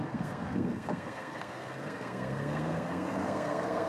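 Pickup truck front door latch clicking as the outside handle is pulled, with a second knock about a second later as the door swings open. A steady engine hum runs underneath.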